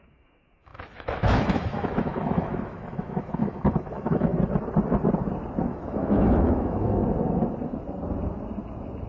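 Thunder: a sudden loud crash about a second in that rolls on as a rumble for several seconds and eases off near the end, over heavy rain.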